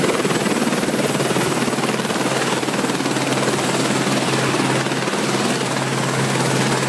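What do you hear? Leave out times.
Helicopter engine and rotor running, a loud steady noise with a thin high whine over it.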